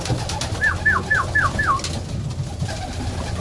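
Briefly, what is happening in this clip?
Flock of white Budapest pigeons cooing inside a small wooden loft, with wings flapping now and then as birds fly between the perches.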